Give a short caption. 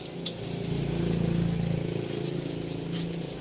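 Minced garlic sizzling in hot oil in a wok, stirred with a metal spatula that scrapes and clicks against the pan.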